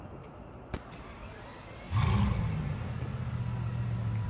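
Bugatti Veyron's quad-turbocharged W16 engine starting about two seconds in: a quick rise in revs, then a steady idle. A single sharp click comes about a second before the start.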